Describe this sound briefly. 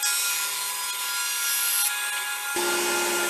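Planer thicknesser running as a jointer, its motor and cutter block whining steadily while a sapele board is fed over the knives. The hiss of the cut swells and eases as the board passes over the cutter block.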